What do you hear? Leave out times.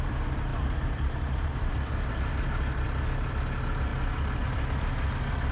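Semi truck diesel engines idling, a steady low rumble.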